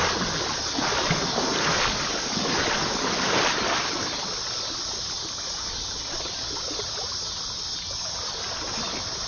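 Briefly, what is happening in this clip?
Tailwater river water running steadily.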